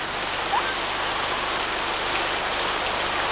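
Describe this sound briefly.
Steady hiss of falling rain.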